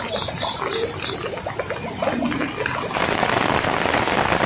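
A bird singing a quick run of about five high chirps, then one more short chirp about two and a half seconds in. Just after that, a dense, even hiss of falling rain starts and carries on.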